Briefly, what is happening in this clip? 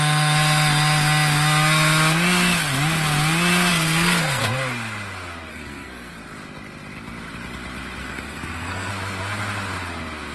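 Stihl MS 881 two-stroke chainsaw on an Alaskan-style chainsaw mill.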